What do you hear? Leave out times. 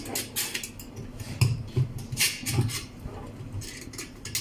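Irregular light clicks and scrapes of small metal parts being handled as the cooling fan is screwed onto an air-cooled diffusion pump's body.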